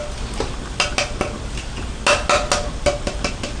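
Fingertips tapping the side of a shaken, sealed aluminium Coca-Cola can: a dozen or so light metallic taps in two runs with a short pause between. The taps are meant to settle the fizz before opening.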